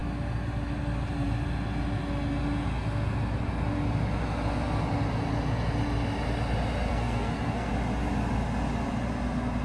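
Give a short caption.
Grimme Rexor self-propelled sugar beet harvester running steadily in the field as it lifts beet, its engine and working gear growing louder as it draws closer.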